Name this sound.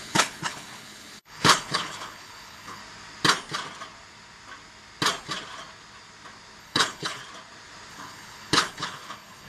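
pile driver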